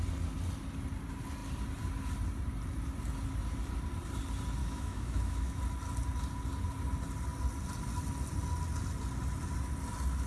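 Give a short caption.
eM1000 robotic lawn mower running as it drives across grass: a steady low rumble with a steady hum.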